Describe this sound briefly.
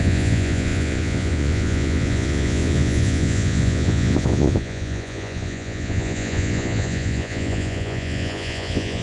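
Small engine of a two-wheel walking tractor with a sickle-bar mower, running steadily while mowing hay.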